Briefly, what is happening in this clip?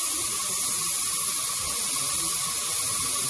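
Airless paint spray gun hissing steadily as it atomises a mist coat of paint under high pressure.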